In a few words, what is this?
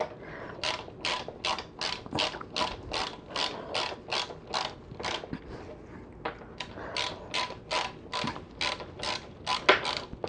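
ratcheting screwdriver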